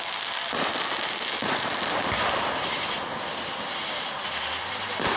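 Aerial fireworks shells bursting overhead: four sharp bangs, three in the first two and a half seconds and one near the end, over a steady hiss.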